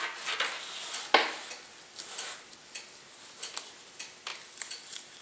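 Stiff paper and grass mat rustling and crinkling as the rolled sheet is handled and pressed down onto the layout, with scattered small clicks and one sharper tap about one and a half seconds in.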